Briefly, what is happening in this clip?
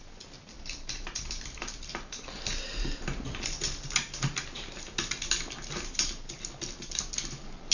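Irregular light clicks, taps and small scrapes of metal parts being handled: a canted rail mount carrying a red dot sight being loosened with a hex key and worked off the top rail of a paintball marker.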